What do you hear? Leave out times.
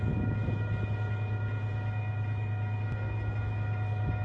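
Grade-crossing warning bell ringing steadily, over a steady low rumble from an approaching Union Pacific freight train that cannot yet be seen.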